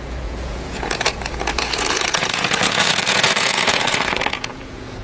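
A handful of dried beans spilling onto a wet plastic sheet: a dense clatter of many small hard hits that builds about half a second in, is loudest through the middle and stops near the end.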